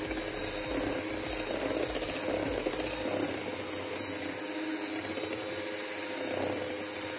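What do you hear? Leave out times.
Electric hand mixer running steadily, its beaters whipping a milk-based ice cream base in a steel bowl. The base is at the stage of turning fluffy and swelling in volume.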